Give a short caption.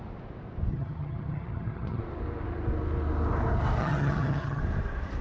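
Road traffic passing on a highway, cars going by one after another.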